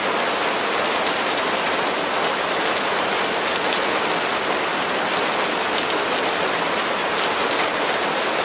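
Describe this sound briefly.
Steady rain falling, an even hiss of many drops with fine individual drop hits throughout.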